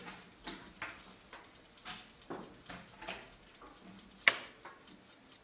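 Blitz chess being played: a quick run of sharp clicks and knocks as wooden pieces are set down on the board and the buttons of a mechanical chess clock are pressed, roughly two a second. One click about four and a half seconds in is much sharper than the rest.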